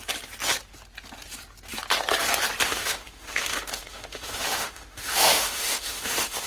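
Tissue paper and wrapping paper crinkling and tearing as hands rip it off a cardboard tube, in irregular rustling bursts, with the loudest tear a little past halfway.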